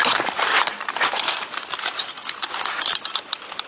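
A Bianchi UM84 military holster being handled: its steel wire belt clip clicks and scrapes and the fabric rustles under the fingers, with a denser burst of scraping near the start and scattered clicks after.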